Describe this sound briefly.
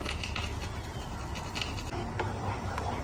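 Metal garlic press clicking as garlic is pressed into a pan of tomato sauce.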